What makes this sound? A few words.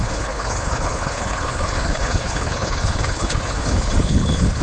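tractor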